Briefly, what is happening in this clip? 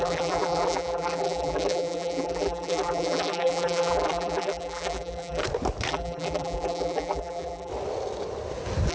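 Skateboard wheels rolling over rough concrete, with repeated clacks and knocks as the board hits and scrapes concrete edges.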